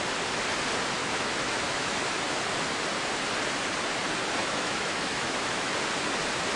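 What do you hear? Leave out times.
Fast mountain river water rushing over rocks, a steady, even sound of water that does not change.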